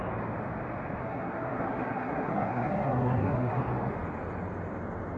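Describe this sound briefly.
Street traffic noise.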